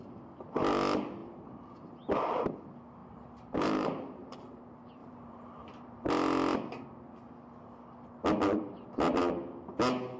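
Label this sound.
sousaphone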